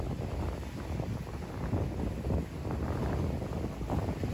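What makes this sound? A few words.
wind and surf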